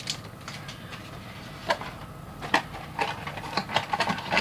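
Cardboard blind box handled and its tuck flap pried open by hand: a couple of sharp taps and clicks, then a quicker run of small clicks and paper rustles near the end.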